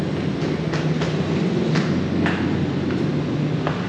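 A steady low machine hum, with footsteps going down tiled stairs heard as a few scattered light knocks.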